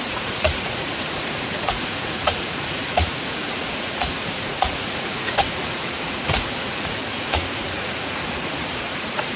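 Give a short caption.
Steady high-pitched insect drone over outdoor hiss.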